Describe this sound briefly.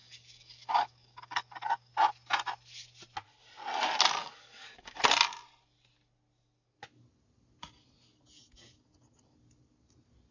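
Hard cured-resin pieces clicking and tapping against a tabletop and each other as they are handled.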